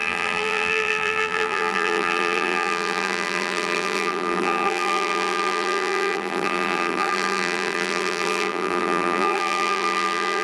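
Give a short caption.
ShopBot Desktop CNC router carving American holly, its spindle running with a steady whine over the noise of the cut.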